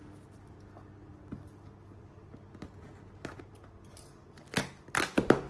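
Scissors cutting the packing tape on a small cardboard box, with a few light snips, then the flaps pulled open and crumpled paper packing crackling inside. The crackles come close together and loudest near the end.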